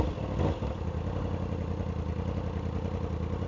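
2016 Yamaha R1's inline-four engine idling steadily in stopped traffic, a little quieter after about a second.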